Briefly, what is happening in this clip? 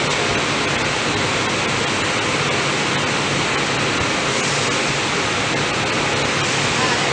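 Steady rushing noise with a constant low hum from a stationary monorail car's air-conditioning and ventilation running.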